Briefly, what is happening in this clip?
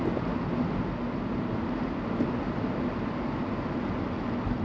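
Steady road and engine noise inside a moving car's cabin, with a low, even engine hum under the tyre rumble.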